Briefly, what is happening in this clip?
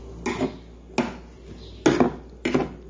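A spoon knocking and scraping against a black electric skillet as long beans in a soy sauce and vinegar broth are stirred.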